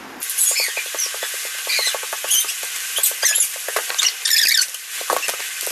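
Baking paper crackling and rustling as it is handled and folded over a slab of dough, a rapid run of small clicks. Short high chirping squeaks come over it, the loudest a little before the end.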